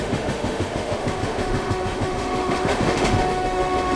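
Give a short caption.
Train running on the track, its wheels clattering rhythmically over the rail joints.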